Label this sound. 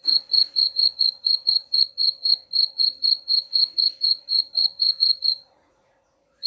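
cricket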